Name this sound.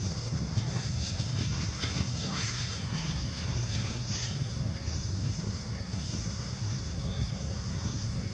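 insects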